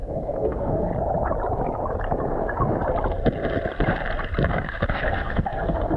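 Muffled rushing and gurgling of river water, flecked with small splashes and clicks.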